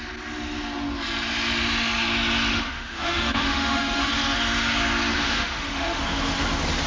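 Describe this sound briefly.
Steam locomotive whistle blowing a chord of several notes.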